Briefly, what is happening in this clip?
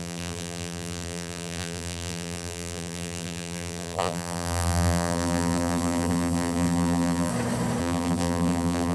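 Electrolux Turbo Economia top-load washing machine agitating.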